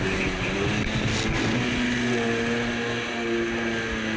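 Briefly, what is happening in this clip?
Jet ski engine running under way, its pitch dropping sharply as the throttle is eased and climbing back as it opens up again, several times over. A few sharp thumps break in over the engine.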